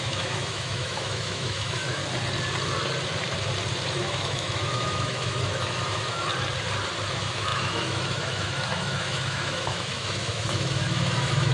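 Battered banana-blossom fritters deep-frying in hot oil, a steady sizzle, with a steady low hum underneath. Chopsticks turning the fritters give an occasional light click.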